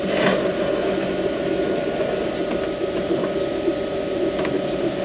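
Steady mechanical hum with two even tones, with a brief rustle about half a second in and a few faint clicks of hard 3D-printed plastic parts being handled.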